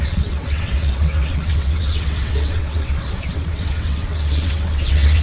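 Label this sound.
bird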